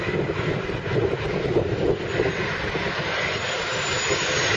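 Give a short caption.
Embraer ERJ-145 regional jet's twin Rolls-Royce AE 3007 turbofans passing low overhead on landing approach.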